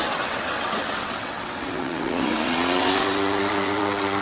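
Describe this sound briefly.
Road traffic at a pedestrian crossing.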